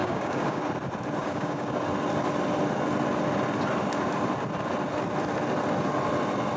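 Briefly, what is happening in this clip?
Blacksmith's forge fire roaring and crackling as sparks spit from the burning coals.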